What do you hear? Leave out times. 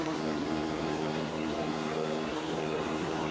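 Cessna 152's four-cylinder Lycoming O-235 engine and propeller running steadily in level flight, heard inside the cockpit as a constant hum with a hiss over it.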